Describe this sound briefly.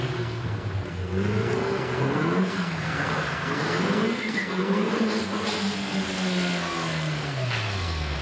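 Toyota AE86 Corolla's four-cylinder engine revving up and dropping back over and over, about six climbs in pitch, as the car is slid around tight cones.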